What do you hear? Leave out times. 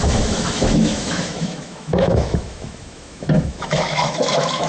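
Water pouring from a glass jar into an electric canner's pot to cover the canning jars, a steady rushing splash.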